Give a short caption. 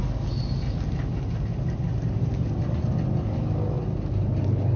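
Nissan Armada's V8 engine running at low speed as the SUV drives slowly past, towing a bass boat on its trailer.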